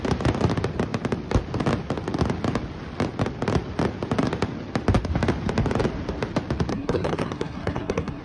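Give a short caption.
Fireworks show finale: aerial shells bursting in rapid, overlapping succession, a continuous barrage of bangs and crackling with no pause.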